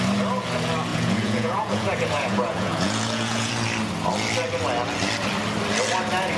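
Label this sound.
car engine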